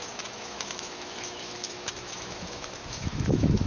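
Handling noise from a handheld camera carried across a lawn: scattered light clicks and jingles, then low rumbling thumps in about the last second.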